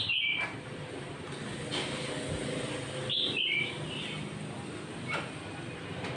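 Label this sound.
bird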